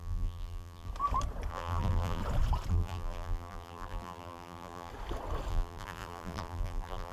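Wind rumbling on the microphone over water lapping at a small fishing boat, with light clicks and rustles coming in from about a second in.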